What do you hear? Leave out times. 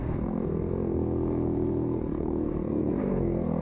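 Dirt bike engine pulling up a steep hill climb, its pitch rising and falling with the throttle.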